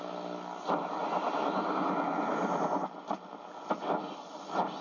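Heavy electrical interference coming from the Radio Shack 12-795 shortwave receiver's speaker as it is tuned on shortwave: a loud, dense rushing noise broken by a few sharp pops. The speaker calls the electrical noise super bad today.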